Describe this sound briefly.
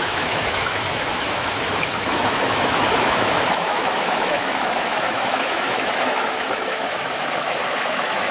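Shallow forest stream running over stones: a steady rush of water.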